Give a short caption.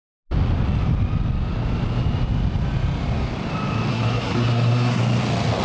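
Motorcycle engine running steadily as the bike is ridden.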